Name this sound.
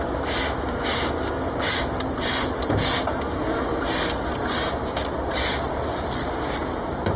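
spray bottle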